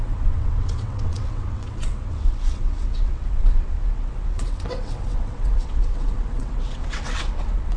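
Light paper rustles and small clicks as paper stickers are handled and pressed onto planner pages, then a quick run of scissors snips cutting paper about seven seconds in, over a low steady hum.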